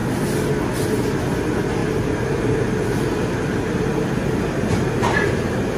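A steady low rumble throughout, with light scrapes of a metal spatula on a large round iron griddle pan near the end.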